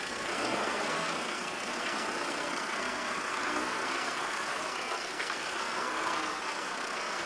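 Heavy vehicle engines running steadily.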